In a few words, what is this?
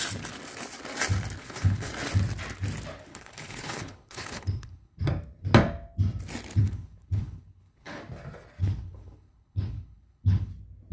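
plastic wrapper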